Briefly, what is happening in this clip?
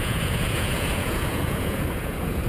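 Wind buffeting the microphone of a camera on a moving bicycle, a steady low rumble.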